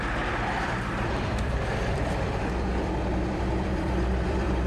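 Engine of a truck running steadily, heard from inside the cab while driving; its low note grows stronger about a second in.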